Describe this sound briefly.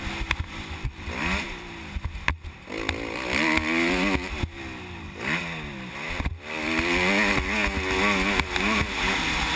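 Motocross bike engine recorded on board, revving up and falling back over and over as the throttle is opened and shut around the track. Heavy wind rumble on the microphone runs under it, with sharp knocks scattered throughout.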